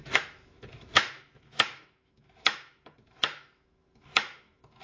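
Kitchen knife chopping carrots on a cutting board: about seven sharp knocks of the blade on the board, roughly one every second or a little less.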